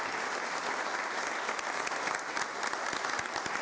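A roomful of people applauding, a dense steady clapping in which single claps stand out more in the second half.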